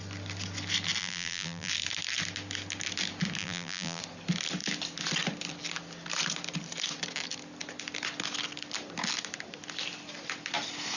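Irregular crinkling and tearing noises, a busy run of small rustles and clicks, over a faint steady hum.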